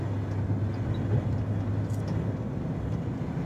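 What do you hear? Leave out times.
Volvo FH 440 plow truck's inline-six diesel engine running steadily under way, heard from inside the cab, with the rumble of the truck driving over snow.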